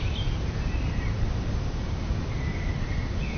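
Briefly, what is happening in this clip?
Outdoor background ambience.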